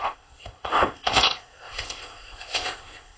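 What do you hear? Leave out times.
A trading-card mini box and its foil wrapper being handled and torn open.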